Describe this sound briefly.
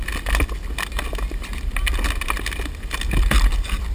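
Paddle strokes of a homemade pop-bottle kayak in river water: irregular splashes, knocks and clicks over a steady low rumble.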